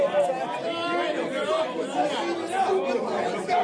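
Several men's voices talking over one another: crowd chatter.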